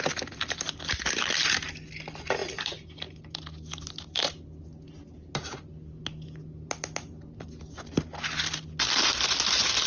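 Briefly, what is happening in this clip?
L.O.L. Surprise Color Change blind-pack packaging being torn, crinkled and unwrapped by hand, in a rapid series of crackles and clicks from plastic wrapping and the plastic capsule.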